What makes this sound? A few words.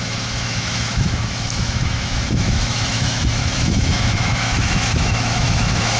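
crop sprayer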